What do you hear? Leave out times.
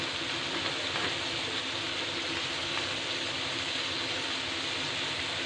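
Chopped onion, capsicum and garlic sizzling steadily in hot oil in a kadai over a high gas flame.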